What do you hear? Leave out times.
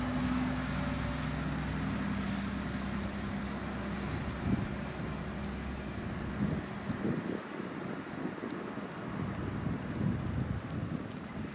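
Jenbacher-built diesel railcar pulling away, its engine running throughout.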